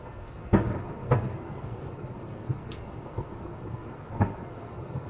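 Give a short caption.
Distant aerial firework shells bursting: five booms at uneven intervals, each with a short echoing tail.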